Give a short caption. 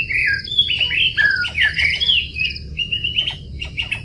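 Songbirds chirping and calling in many short, quick phrases over a steady high-pitched hum.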